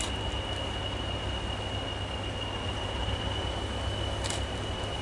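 Pair of Class 20 diesel locomotives approaching in the distance: a low, steady rumble with a thin, steady high whine over it. Two faint short chirps, one just after the start and one near the end.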